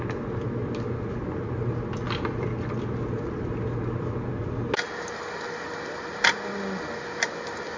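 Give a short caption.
Metal ladle, tongs and a wooden spoon clinking and knocking against a stainless steel stockpot and lid as seafood is lifted out of the broth.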